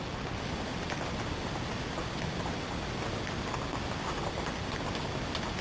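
A handful of small, sharp, irregular clicks and crackles of a Mora knife cutting and trimming a strip of birch bark, over a steady hiss.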